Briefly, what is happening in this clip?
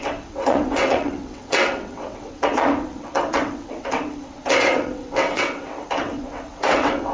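Metal tool clanking on a steel panel radiator's valve fitting as it is worked on.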